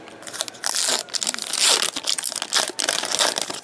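Trading card pack wrapper being torn open and crinkled by hand: irregular crackling with a few louder rips, the loudest about two seconds in.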